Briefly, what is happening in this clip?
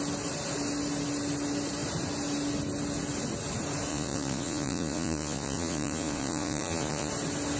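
Jet engines of heavy Air Force tankers, among them a taxiing KC-10 Extender, running steadily at taxi power. They make an even rushing noise, with a low hum that keeps breaking off and coming back.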